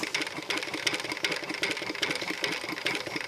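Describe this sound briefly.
A 1½ HP Worthington hit-and-miss engine, just hand-started from cold, running with a steady rapid clatter of its valve gear and flywheels.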